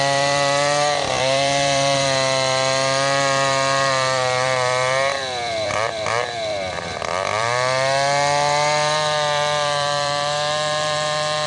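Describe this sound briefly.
Two-stroke chainsaw running at high revs as it rips a large sengon log lengthwise into planks.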